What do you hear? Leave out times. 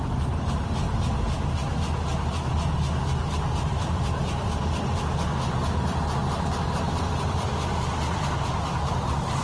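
Car driving over a bridge: steady low rumble of tyres and engine.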